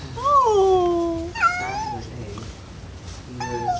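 Domestic cat howling: three drawn-out meows. The first is long and rises then slides down, a second higher one comes about one and a half seconds in, and a short falling one comes near the end. The owner takes the howling as the cat wanting to be let into the basement, not as hunger.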